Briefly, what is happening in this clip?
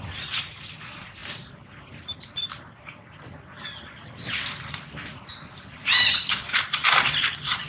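A small bird calling over and over.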